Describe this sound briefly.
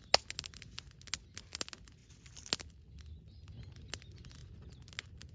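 Wood fire crackling and popping as dry twigs and conifer sprigs burn.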